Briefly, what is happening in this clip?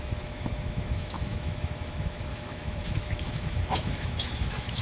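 Dogs running across a grass lawn after a thrown ball: a few light clicks and taps scattered over a steady low rumble.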